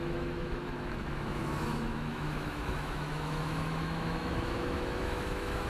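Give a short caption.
Kawasaki Z900 inline-four engine heard from the rider's seat while riding at highway speed.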